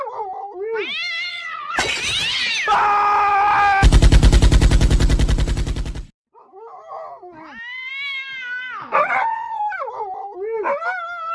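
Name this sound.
animal cries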